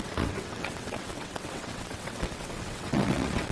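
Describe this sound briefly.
Fireworks display.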